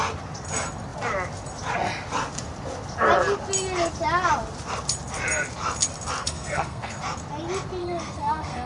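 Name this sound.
dog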